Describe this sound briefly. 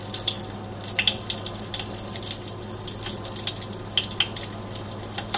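Continual irregular popping and crackling from hot mineral oil, at about 120 °C, with pieces of laser-sintered nylon in it: moisture boiling out of the nylon, which the experimenter is pretty sure of.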